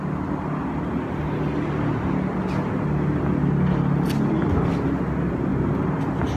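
A steady low hum that swells around the middle, with a few faint slaps from light Muay Thai sparring: kicks and footwork on the ring.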